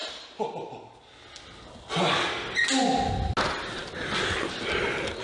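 Knocks and thuds of a loaded deadlift bar and its bumper plates on the gym floor just after a heavy lift, with a few short vocal sounds; the loudest knocks come about two and two and a half seconds in.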